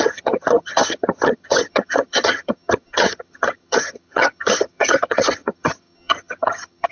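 A cucumber being shaved into ribbons with a blade: quick, short scraping strokes, about three or four a second, with a brief pause about six seconds in.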